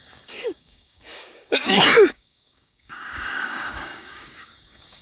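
A single loud, sharp sneeze about two seconds in, with a short falling-pitched sound shortly before it. About a second of softer rustling noise follows.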